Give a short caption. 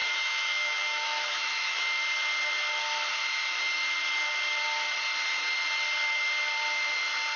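CNC router with a 1.7 kW, 18,000 rpm spindle milling a PVC block with a 10 mm cutter: a steady high-pitched whine over an even cutting hiss, without a break.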